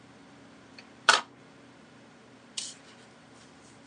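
A sharp click about a second in, then a softer, higher click near three seconds, with a few faint ticks near the end: small craft tools being handled and set down on the work table.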